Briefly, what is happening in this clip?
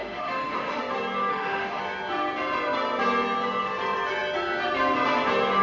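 A light ring of twelve church bells, tenor about 9 cwt, change ringing maximus: rapid, evenly spaced strikes that run down in pitch from the highest bell to the heaviest, row after row.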